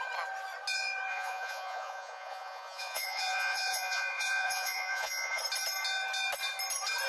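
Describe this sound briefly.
Hanging brass temple bell rung by hand.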